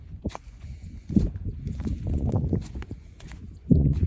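Footsteps on dry, cracked field soil, walking along rows of young maize, an uneven series of dull steps with the loudest one near the end.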